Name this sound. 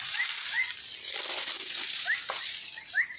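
rustling vegetation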